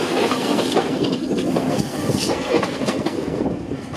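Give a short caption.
Meitetsu 6000-series electric train passing close by, its wheels running over the rails with a rapid, irregular clatter of clicks at the rail joints.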